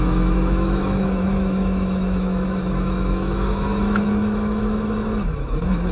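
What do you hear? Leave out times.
Aprilia Tuono motorcycle engine running under way.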